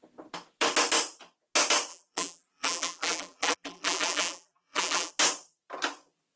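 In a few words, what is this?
drill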